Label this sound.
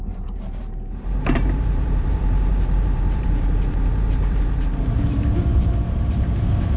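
boat engine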